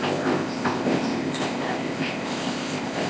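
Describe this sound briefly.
Passenger train running on rails inside a tunnel, heard from an open coach doorway.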